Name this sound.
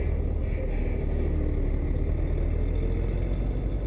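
truck rumble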